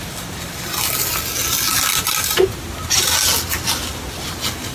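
Masking tape being peeled off the painted wood of a didgeridoo: a longer crackling pull starting about a second in, then a shorter one around three seconds in.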